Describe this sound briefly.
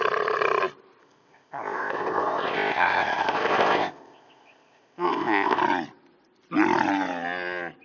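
A camel calling in four long, low-pitched calls.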